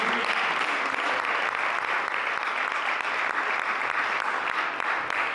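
Congregation applauding: many hands clapping in a dense, steady patter that thins slightly near the end.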